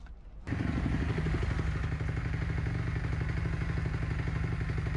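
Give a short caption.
Single-cylinder four-stroke engine of a Kawasaki factory motocross bike idling steadily.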